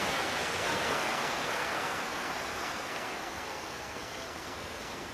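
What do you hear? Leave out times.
Sea surf: a steady rush of waves.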